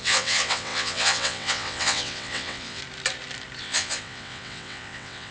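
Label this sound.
spoon and pot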